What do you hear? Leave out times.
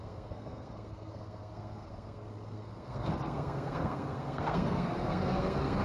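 Drone's 2212 920KV brushless motors with 9-inch propellers spinning at a steady idle after arming.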